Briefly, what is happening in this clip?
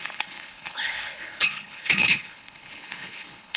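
Lamb roast sizzling in an open camp oven, a steady faint hiss, with a few sharp clicks and knocks as the pot is worked with a utensil.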